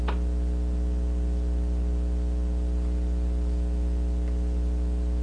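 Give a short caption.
Steady electrical mains hum, a low buzz with a stack of overtones, with a few faint ticks.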